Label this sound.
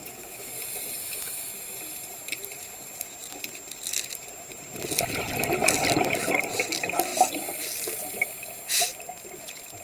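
scuba bubbles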